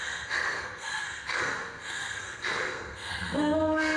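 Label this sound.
group voices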